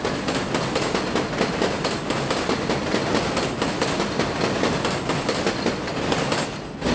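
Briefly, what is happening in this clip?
A New York City subway train of R62 cars passing close on an elevated structure.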